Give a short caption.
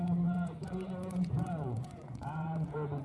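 A man's voice talking.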